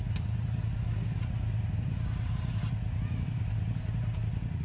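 Engine of a lifted, snorkeled mud ATV running steadily at idle while the machine sits stuck in deep mud, with a couple of faint ticks and a short hiss partway through.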